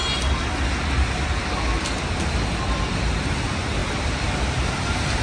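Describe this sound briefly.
Steady city traffic noise from cars driving on wet streets below, with a constant low rumble.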